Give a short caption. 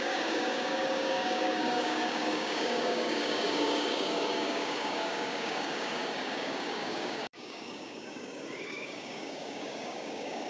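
Motor traffic passing by.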